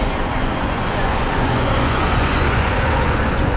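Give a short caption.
A city minibus driving past on the street.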